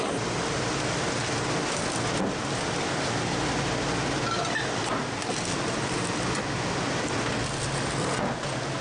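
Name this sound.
blowtorch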